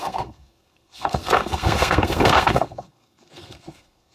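Pages of a paper cross-stitch pattern chart being turned and handled: paper rustling and crinkling, loudest for about two seconds in the middle, with softer rustles before and after.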